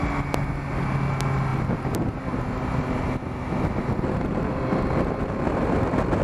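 Yamaha Tracer 9's inline-three engine running while the motorcycle rides along at speed, heard over heavy wind buffeting on the helmet-mounted microphone, with a few sharp clicks.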